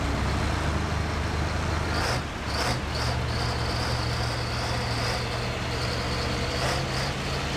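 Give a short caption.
Farm stock tractor's diesel engine running hard under load while pulling the sled.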